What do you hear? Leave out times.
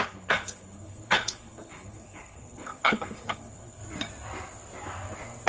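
Wooden mallet striking a flat chisel into a block of wood during hand carving: sharp wooden knocks at an uneven pace, about a dozen, in clusters with short pauses between them.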